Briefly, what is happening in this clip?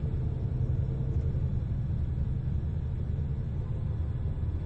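Scania L94IB bus's DC09 diesel engine and ZF Ecomat 5HP600 automatic gearbox heard from inside the cabin on the move.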